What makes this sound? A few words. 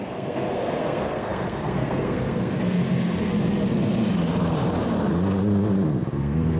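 rally car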